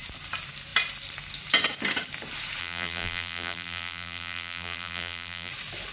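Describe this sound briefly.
Chopped onions sizzling in hot oil in a frying pan, stirred with a wooden spatula.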